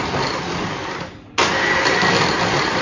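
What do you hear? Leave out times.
Bosch electric hand mixer running, its beaters whipping a soft butter mixture in a glass bowl.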